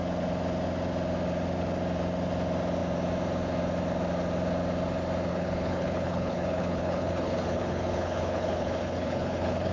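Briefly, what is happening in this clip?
Small plane's engine running steadily in flight, a constant drone heard from inside the cabin.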